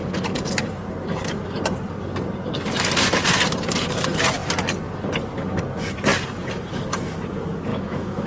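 Paper food wrapping crinkling and rustling as food is picked out of it by hand, densest from about two and a half to four seconds in, with scattered sharp crackles. A steady low hum runs underneath, inside a car.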